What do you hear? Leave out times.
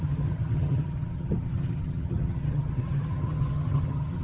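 Airflow buffeting the microphone of a hang glider in flight, a steady low rushing rumble, with a faint thin whistle holding one pitch and wavering slightly up and back.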